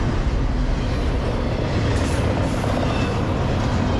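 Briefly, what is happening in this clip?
Double-stack intermodal container well cars rolling past on steel wheels, with a steady rumble and a rapid clacking of wheels over the rail joints. A few brief high-pitched wheel squeals come through along the way.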